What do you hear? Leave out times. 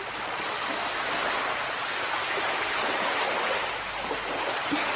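Steady rushing ambient noise.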